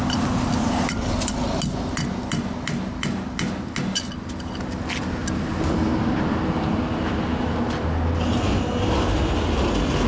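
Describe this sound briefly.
Rollback tow truck's engine running steadily to power the winch while a broken-wheeled trailer is pulled up the tilted deck.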